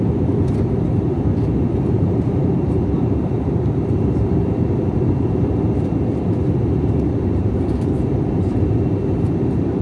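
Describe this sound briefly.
Steady cabin noise of a jet airliner in flight, heard from a seat beside the wing-mounted turbofan engine: an even low rumble and rush of air, with a faint thin high tone held through most of it. The aircraft is descending toward landing.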